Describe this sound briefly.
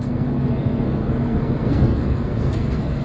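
SOR NB 12 city bus's diesel engine idling at a standstill.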